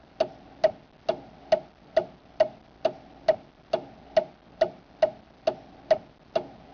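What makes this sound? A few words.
clock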